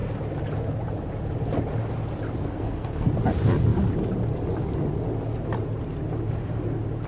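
Motorboat engine running at a low, steady hum, with wind on the microphone and choppy water around the hull. About three and a half seconds in, a louder rushing noise swells briefly and fades.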